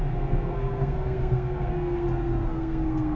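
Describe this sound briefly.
Fendt tractor's diesel engine running under way, heard from inside the cab.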